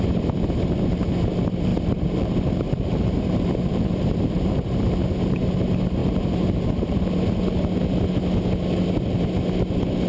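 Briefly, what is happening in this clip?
Skeeter WX2000T bass boat under way at a steady speed, its Yamaha F150 four-stroke outboard holding a constant drone under a loud, even rush of wind and water.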